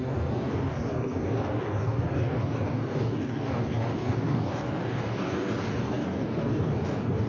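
A fighter jet flying overhead: loud, steady jet engine noise with no clear rise or fall.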